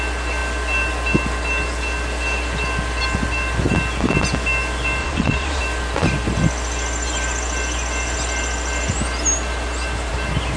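Railroad crossing bell ringing steadily as its signals flash, a repeated metallic ding that carries faintly over the surrounding quiet.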